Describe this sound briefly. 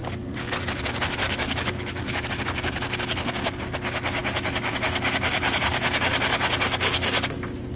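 Shoe-cleaning brush scrubbing the sudsy heel of a sneaker in rapid back-and-forth strokes.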